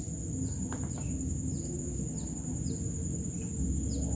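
Steady high-pitched insect drone from crickets, with about five short falling bird chirps through the middle, over a low rumble.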